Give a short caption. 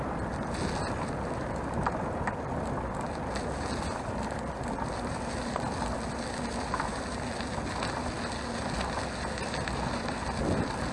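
Steady rolling and riding noise from a single-speed bicycle on a paved bike path, heard from a camera mounted on the handlebars.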